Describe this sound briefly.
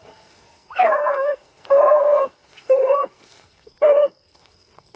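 Beagle pup baying on a rabbit's trail: loud runs of short, pitched bays, several in a row, with quieter, choppier yelps between the runs. The voice is the hound giving tongue as she trails the rabbit's scent.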